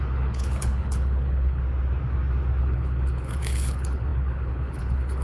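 Pacific parrotlet pecking and nibbling at vegetables in a stainless-steel tray: small clicks and crunches of beak and claws on the metal and greens, in three short clusters, over a steady low rumble.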